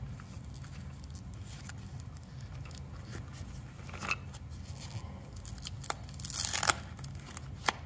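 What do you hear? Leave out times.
Protective tape being peeled by hand off a metal lightsaber hilt's leather-bound grip: faint rustling and a few small clicks.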